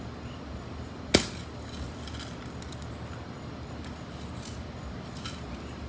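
A long pole knocks once, sharply, about a second in, followed later by a few faint clicks.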